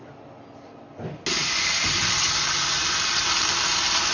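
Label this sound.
frying steak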